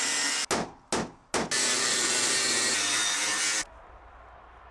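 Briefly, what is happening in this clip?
Angle grinder cutting through an aluminium wall panel: a harsh, steady high whine of the cutting disc in the metal.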